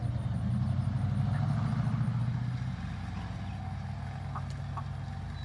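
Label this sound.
motor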